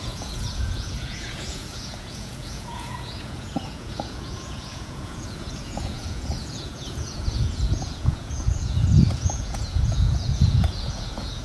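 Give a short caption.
Golden retriever puppy gnawing on a dog bone on grass: scattered small chewing clicks.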